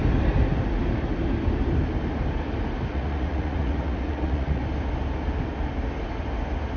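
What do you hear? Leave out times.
Two-car Class 158 diesel multiple unit running past on the station tracks.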